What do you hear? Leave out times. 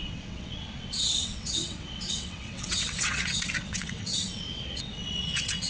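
Bursts of scratching and rustling.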